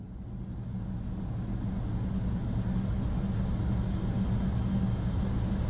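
Airbus A400M's turboprop engines and propellers droning steadily, heard inside the cockpit on approach. The drone fades in over the first two seconds, then holds as a low hum over steady rushing noise.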